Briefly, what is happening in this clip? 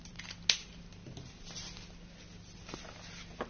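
Printed paper chart pages being handled and laid out on a table.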